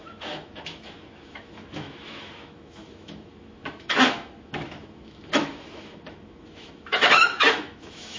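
Light knocks as a large computer case is stood upright on a table, then several loud crinkling rustles of the plastic bag being pulled off it, the loudest near the end.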